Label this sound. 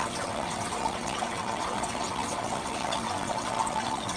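background noise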